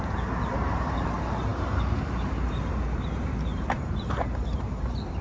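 Outdoor ambience: a steady low rumble with a bird chirping faintly a couple of times a second. Just before the end comes a loud clatter of handling knocks as the camera is picked up.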